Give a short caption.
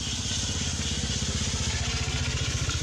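A motor vehicle passing by.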